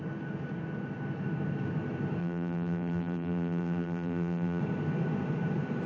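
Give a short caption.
Boeing 737-800's CFM56-7B turbofan engines running at low power, heard from inside the cabin over the wing.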